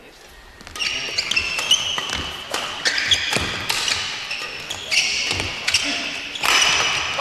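Badminton doubles rally: sharp racket strikes on the shuttlecock and rubber-soled court shoes squeaking on the court floor, starting about half a second in.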